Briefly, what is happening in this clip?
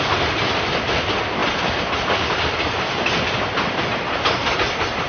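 Freight train of container wagons rolling past as it pulls out of a station, steel wheels clicking over the rail joints in a steady clatter over a rushing hiss.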